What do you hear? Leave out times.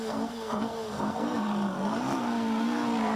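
Rally car engines driven hard on a gravel forest stage, the revs climbing and dropping in steps as gears are changed.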